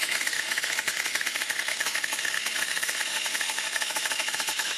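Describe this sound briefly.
Morini 50 cc two-stroke single-cylinder engine on a motorized bicycle running steadily, on its very first run.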